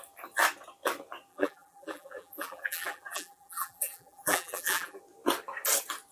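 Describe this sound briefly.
Close-miked chewing of fried tilapia.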